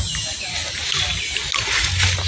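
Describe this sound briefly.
A man chewing a freshly picked strawberry: faint mouth sounds with a few sharp clicks and smacks, over a low steady rumble.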